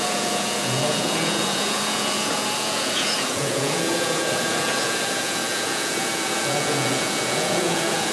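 Steady low background noise of a trade-show hall, with faint distant voices and no distinct sound events.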